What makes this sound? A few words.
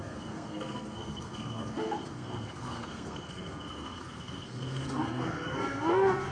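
cricket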